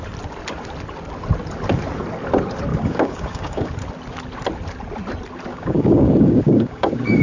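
Scattered light clicks and knocks from handling a rod and baitcasting reel aboard a small fishing boat. About three-quarters of the way in, a loud rush of wind on the microphone takes over.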